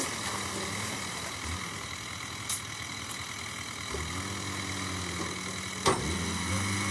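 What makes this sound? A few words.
diesel engine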